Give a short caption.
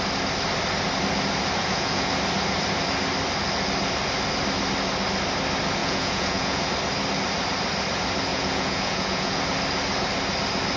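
Large turbocharged engine running steadily at about 900 rpm, a loud, even machinery drone with a steady hum.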